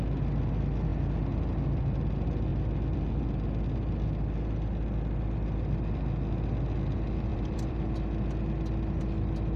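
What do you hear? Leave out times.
Steady road and engine noise heard inside a large vehicle's cabin as it drives, a constant low rumble with an even hum running through it.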